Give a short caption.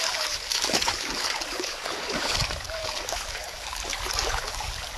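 River water flowing and splashing.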